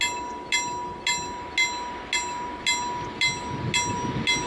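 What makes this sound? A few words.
crossing bell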